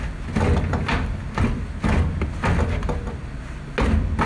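A vending machine cooling deck being shoved into its bay with the feet: a run of thumps and knocks, about one every half second, over a low scraping rumble as the unit shimmies into its tight gasket seal.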